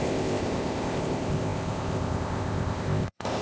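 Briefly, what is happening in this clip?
Surf breaking and washing up on a sandy beach: a continuous rushing hiss of waves that swells and eases gently.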